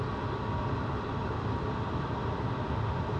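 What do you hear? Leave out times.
Steady rushing noise of a glassworks glory hole furnace's gas burner and blower.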